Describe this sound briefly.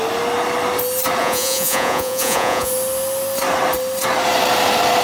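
Kärcher bagged canister vacuum cleaner switched on.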